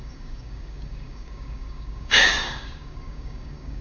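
A woman's single breathy sigh about two seconds in, fading away over quiet room tone.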